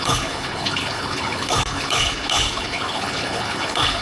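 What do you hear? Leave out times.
Hammer driving nails into freshly cut wooden poles.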